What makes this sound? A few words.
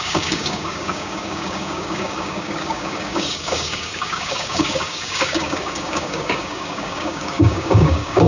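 kitchen sink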